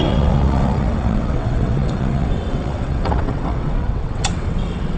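Vehicle engine running steadily, a low rumble, with a sharp click about four and a half seconds in.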